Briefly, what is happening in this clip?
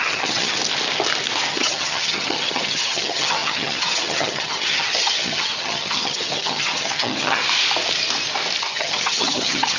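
Busy building-site bustle: a steady din of knocks and clatters from timber and tools, with footsteps on sand.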